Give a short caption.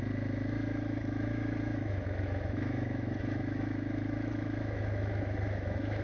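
Yamaha TT-R230's air-cooled single-cylinder four-stroke engine running under way on a dirt trail, heard from the rider's chest.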